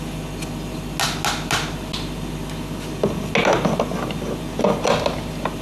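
Metal clicks and knocks of an espresso machine's portafilter: three sharp taps about half a second in, then two quick clusters of clicks and scrapes as the portafilter is pushed into the group head and twisted to lock.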